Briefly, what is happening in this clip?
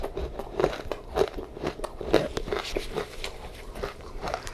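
Close-miked crunching and chewing of crushed matcha-flavoured ice, bite after bite, full of small sharp crackles.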